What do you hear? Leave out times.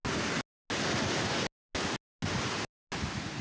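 Ocean surf breaking and washing up a sandy beach, a steady rush mixed with wind on the microphone.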